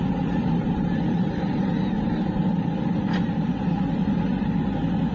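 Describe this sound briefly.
Diesel engine of a JCB 3DX backhoe loader running steadily at a constant speed while the backhoe works, with no breaks or revs.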